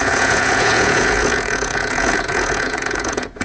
Clock (Cuckoo) - Wind 3
Cuckoo clock's third chain being pulled to wind the cuckoo-chime mechanism.
clock, clockwork, cuckoo-clock, mechanism, wind-up, windup